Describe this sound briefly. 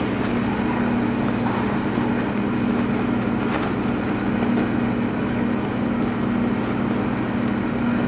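A steady low hum throughout, with faint scattered rustles and soft ticks of a cotton sheet being pawed and tugged as kittens play in it.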